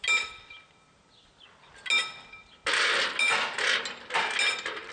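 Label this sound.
crossing bell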